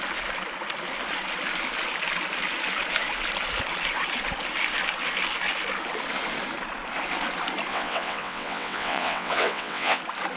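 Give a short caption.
Shallow creek water running steadily around a gold pan being washed and swirled in it.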